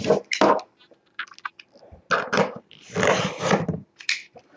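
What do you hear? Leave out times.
Aluminium briefcase-style card box being opened and emptied: latches clicking, the lid moving, and hard plastic card cases knocking and sliding on a wooden table, in an irregular run of clicks, thunks and scrapes.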